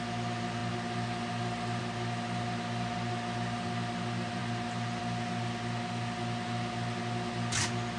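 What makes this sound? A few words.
hum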